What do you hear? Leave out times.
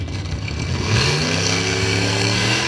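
Drag cars' engines revving in stages.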